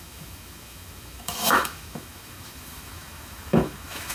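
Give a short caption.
Kitchen knife knocking on a wooden cutting board.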